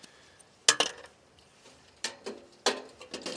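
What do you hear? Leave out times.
A red portable gas camping heater being handled and lit, with its gas canister fitted and its control knob worked.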